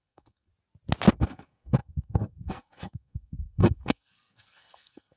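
Handling noise on a phone's microphone: a quick run of dull thumps and knocks from about a half to four seconds in, a brief rustle, then two more thumps near the end.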